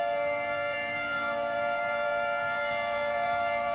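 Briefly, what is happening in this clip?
Outdoor tornado warning siren sounding a steady, unbroken tone, the public alert that a tornado warning is in effect.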